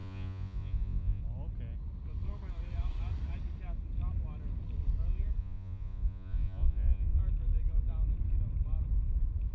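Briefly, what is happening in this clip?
Wind buffeting the microphone in a heavy, uneven rumble, over small waves washing onto the shore.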